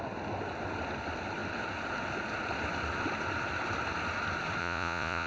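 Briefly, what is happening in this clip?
Steady rushing water, like a stream or small waterfall.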